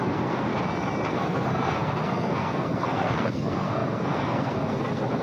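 Wind blowing across the microphone: a loud, steady rushing noise that covers the sound of the surf and the beach crowd.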